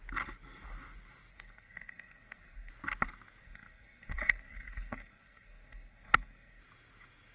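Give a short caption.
Gloved hands digging and scraping deep snow away from a stuck snowmobile: irregular crunching and scooping, broken by sharp knocks and thumps of hands and body against the sled.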